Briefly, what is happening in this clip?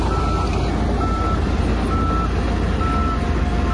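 Heavy earthmoving machine's diesel engine running under load.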